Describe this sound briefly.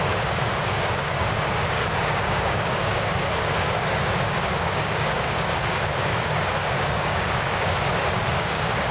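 Steady rush of falling and churning whitewater at Box Canyon Falls, an unbroken noise with no rhythm.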